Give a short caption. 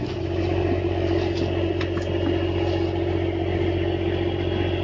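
Fishing boat's engine running steadily.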